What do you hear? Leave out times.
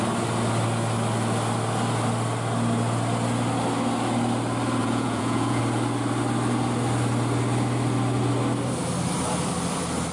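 Heavy Hino truck diesel engine pulling steadily under load up a steep incline, holding a constant note.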